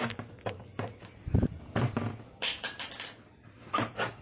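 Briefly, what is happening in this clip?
Hand blade scraping and scoring along the edge of a fibre-cement sheet in a run of uneven strokes.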